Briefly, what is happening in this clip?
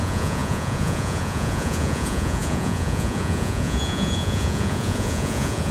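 Freight train cars rolling past on the track.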